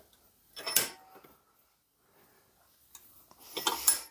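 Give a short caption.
Metal knocks and clatter from a Ford 351 Windsor harmonic balancer being handled and shifted in a bench vise while its inertia ring is worked onto the rubber ring.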